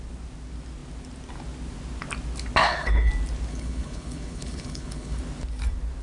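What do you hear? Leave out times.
Tableware clinking and knocking as food is dished up.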